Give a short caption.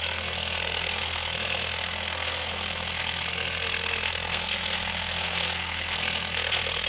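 Skid steer engine running steadily close by.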